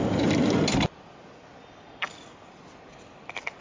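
A van's sliding side door pulled open, a rumbling slide along its track that stops abruptly about a second in; after that a sharp click and a few light clicks and rustles as things are handled inside the van.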